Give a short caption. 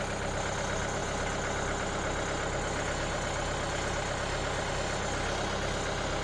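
Mahindra compact tractor's diesel engine running steadily while it carries a large log on its front-loader forks.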